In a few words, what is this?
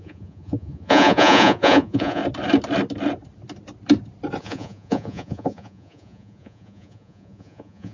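sewing machine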